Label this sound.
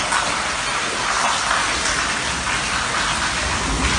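floodwater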